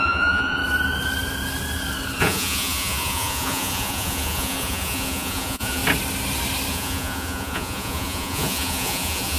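An emergency-vehicle siren wailing in the background: a single tone that sweeps up at the start, then slowly falls and fades away over several seconds, over a steady hiss. Metal tongs click a couple of times against the grill grate.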